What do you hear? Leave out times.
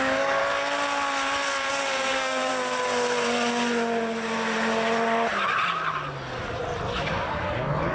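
VW Scirocco drift car's engine revving hard.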